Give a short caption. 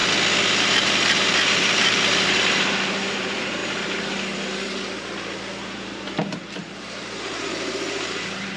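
Diesel engine of a New Holland compact track loader idling steadily.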